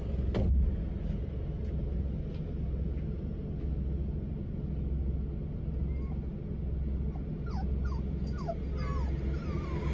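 A car door shuts with a single thump about half a second in, over the steady hum of the idling car with its air conditioning running. Near the end, a dog shut in the car whimpers in a run of short, falling whines.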